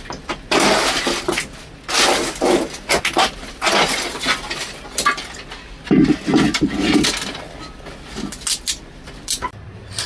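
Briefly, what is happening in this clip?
Dry brushwood sticks being snapped and handled by hand as kindling, a run of irregular sharp cracks and rustles, with a metal pot clinking now and then.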